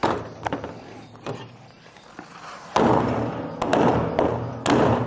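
Meat cleaver chopping raw chicken on a thick wooden chopping block: a series of heavy thuds, lighter knocks at first, then louder strokes about a second apart in the second half.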